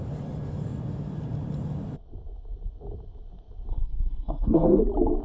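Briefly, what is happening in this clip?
Water noise around a kayak with a steady low hum.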